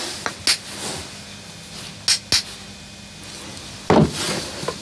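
Small wooden hand plane clicking and knocking against a block of wood: two pairs of sharp clicks, then a louder, short knock a little after four seconds in.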